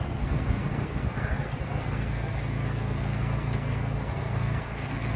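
Storm wind rushing steadily through birch and other trees, with a steady low hum underneath.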